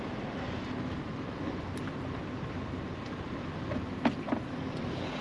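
Steady rumble of idling diesel semi-truck engines, with a couple of brief clicks a little past halfway.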